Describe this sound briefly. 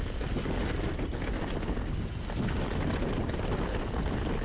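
Wind buffeting the camera's microphone over the rattle and knocks of a mountain bike's tyres, chain and suspension on a rough, muddy downhill trail. The noise is steady and loud.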